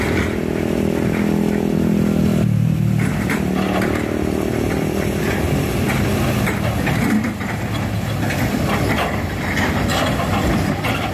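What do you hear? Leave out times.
Diesel engines of heavy earthmoving machinery running steadily under load, mainly hydraulic excavators at work.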